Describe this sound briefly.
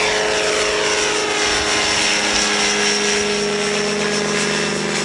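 Snedden M7 ultralight's engine and propeller running at high power in flight: a steady buzzing drone that swells and sweeps in pitch as the aircraft passes close overhead.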